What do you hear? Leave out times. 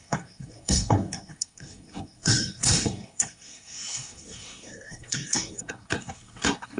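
Small metal gun parts and pliers clicking, scraping and clinking on a wooden workbench as an old air gun is taken apart, with pliers working a pin out of the action. Irregular short clicks and scrapes.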